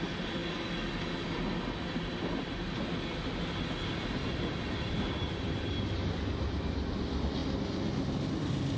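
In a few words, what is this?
freight train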